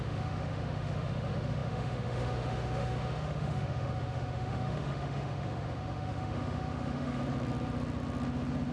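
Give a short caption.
CSX diesel locomotives passing close by.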